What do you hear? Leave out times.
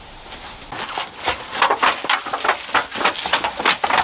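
Dry fallen leaves crunching and rustling.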